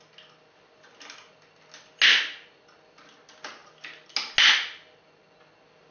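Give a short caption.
Hard plastic parts of a large Transformers toy clicking and clacking as they are handled and shifted.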